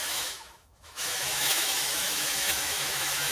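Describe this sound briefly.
Power hedge trimmer running in bursts as it cuts into overgrown shrubs.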